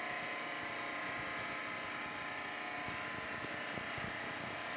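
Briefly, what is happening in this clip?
Water-cooled diamond circular saw of a granite cutting machine, driven by an electric motor, running through a granite slab: a steady grinding hiss, with cooling water splashing.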